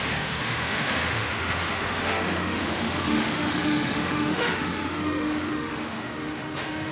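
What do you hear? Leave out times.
A motor vehicle engine running steadily.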